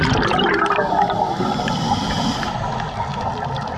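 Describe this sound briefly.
Scuba diver breathing through a regulator underwater.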